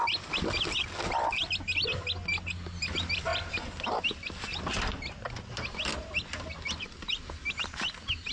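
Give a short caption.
A brood of chicks peeping in quick, high falling chirps, with a mother hen clucking in between and a few sharp knocks.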